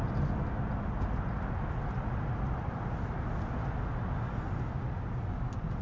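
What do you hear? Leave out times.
Steady low road and engine rumble inside a moving car's cabin.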